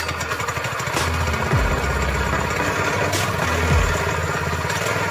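Harbor Freight Predator 212cc single-cylinder engine on a go-kart running at low speed, with a brief low thump about every two seconds.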